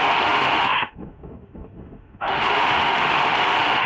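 Airsoft electric gun firing two bursts of full-auto, a fast mechanical rattle that starts and stops abruptly. The first burst lasts just over a second; the second, about a second and a half later, lasts nearly two seconds.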